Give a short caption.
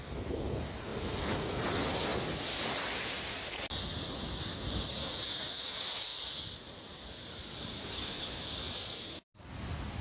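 Large waves breaking and crashing against a concrete seawall at high tide, in repeated surges of spray and surf, with wind buffeting the microphone.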